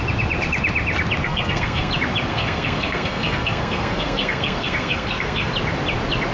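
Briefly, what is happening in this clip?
Steady rushing noise, most likely water at a mountain waterfall or stream. Over it, a small animal calls.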